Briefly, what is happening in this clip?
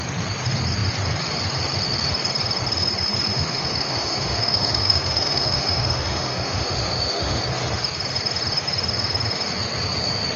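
Insects singing in a high, shrill chorus that pulses on and off, over a steady low rumble.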